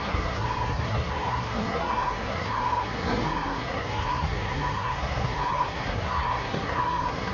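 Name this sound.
back-up alarm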